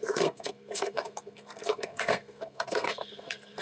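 Irregular clicks and rustles of a HeroClix booster pack being opened and its small plastic miniatures handled.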